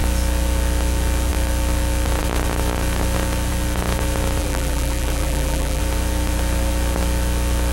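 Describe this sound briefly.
Low steady electrical mains hum with a faint hiss and a few faint clicks.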